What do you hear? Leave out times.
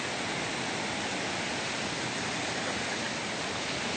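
Muddy, swollen Chenab River rushing through rapids past rocks: a steady, loud wash of turbulent water.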